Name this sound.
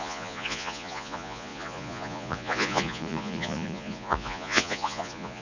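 water splashing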